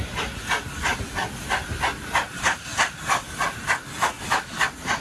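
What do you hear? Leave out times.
Steam locomotive pulling away, heard from a carriage window.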